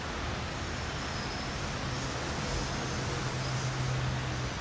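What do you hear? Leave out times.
Steady low outdoor rumble.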